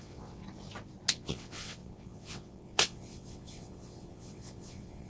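Small handling sounds: a few light, sharp clicks, the sharpest about three seconds in, and a short rustle, over a faint steady hum.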